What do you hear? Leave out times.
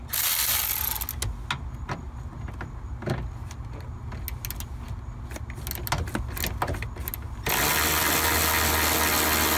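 Milwaukee cordless ratchet running as it undoes the seatbelt retractor's mounting bolt.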